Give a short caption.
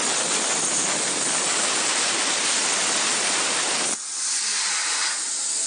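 CNC plasma torch cutting 1/4-inch mild steel.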